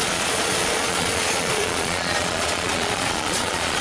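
Steady outdoor ambient noise, an even hiss, with a faint brief hum early on and a soft click near the end.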